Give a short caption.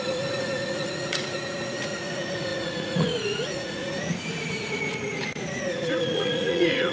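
Electric drive motors and gearbox of a modified Power Wheels ride-on toy car whining steadily as it drives.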